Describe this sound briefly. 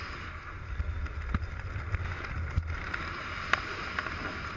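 Wind buffeting a camera microphone during descent under an open parachute canopy: a steady low rumble with a few sharp clicks scattered through it.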